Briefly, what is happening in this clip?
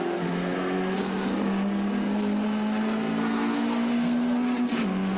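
Caterham Seven race car engine pulling hard, its note slowly rising.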